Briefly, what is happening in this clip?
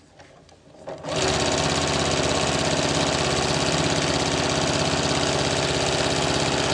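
Janome sewing machine stitching bias tape down along a fabric edge in several runs of steady motor running with brief stops between them.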